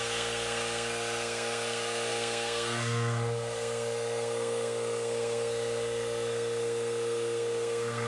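CNC machining centre semi-finishing the walls of a steel pocket with a 3/4-inch indexable backdraft end mill, spindle at 3500 RPM: a steady machine hum with several held tones that swells briefly about three seconds in.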